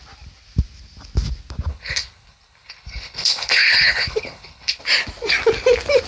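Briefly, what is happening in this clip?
Alaskan malamute vocalising while it leaps around, in wavering high calls and short yips.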